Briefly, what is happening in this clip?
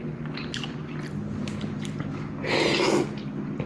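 Someone eating noodle soup up close.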